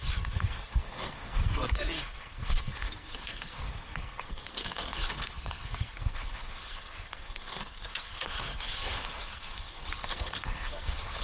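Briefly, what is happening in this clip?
Knocks and clatter of gear being handled on an aluminium boat, with indistinct voices in the background.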